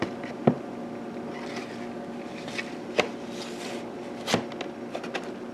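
Handling noise: a few light clicks and knocks, the strongest about four and a half seconds in, with soft rustling, over a faint steady hum.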